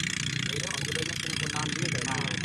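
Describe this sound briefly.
A small engine running steadily as a continuous drone.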